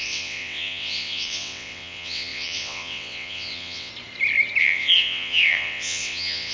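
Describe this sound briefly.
Birds singing and chirping continuously.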